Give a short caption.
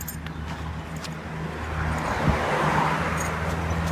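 A car driving past on the road.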